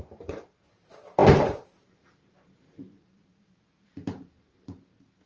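Handling noise from plastic slime bottles and toys moved on a tabletop. There is one loud scrape or thump about one and a half seconds in, then a few lighter knocks as a bottle is picked up.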